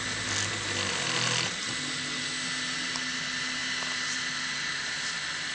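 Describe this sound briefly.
FDM 3D printer running a print.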